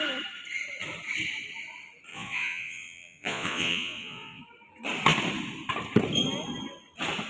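Badminton rally: rackets striking the shuttlecock, with a sharp hit about every second and a quick pair of hits near the middle, each ringing on briefly in the hall.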